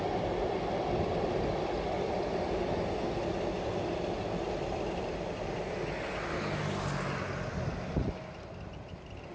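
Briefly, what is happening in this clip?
Comeng electric train pulling away from a station platform, its motors whining with several steady tones over the rumble of the wheels.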